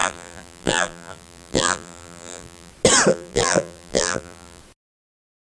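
A person coughing in six separate coughs: three about a second apart, then after a pause three in quicker succession. The sound cuts off suddenly about five seconds in.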